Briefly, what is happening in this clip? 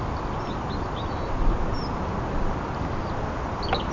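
Small birds chirping and trilling repeatedly over steady outdoor ambience at the edge of a pond.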